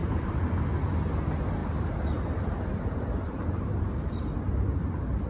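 Steady city road traffic noise, cars passing on a multi-lane street, with a constant low rumble.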